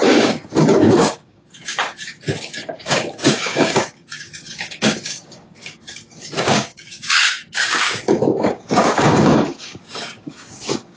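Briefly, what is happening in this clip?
A box cutter slicing packing tape and a flat-pack cardboard box being pulled open: irregular bursts of scraping, tearing and rustling cardboard.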